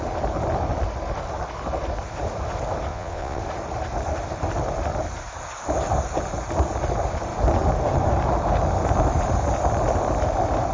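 Wind gusting on the microphone over the steady wash of small lake waves, with a brief drop in the sound about five and a half seconds in.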